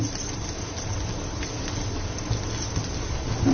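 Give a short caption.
Hot oil with dried red chillies, curry leaves and ground spices sizzling faintly in a pan, with scattered small crackles.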